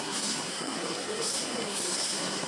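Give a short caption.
Steady rushing of a river flowing over its rocky bed.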